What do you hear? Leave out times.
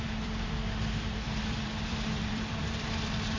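Claas 990 forage harvester running under load while chopping corn and blowing silage, a loud steady machine drone with a steady hum.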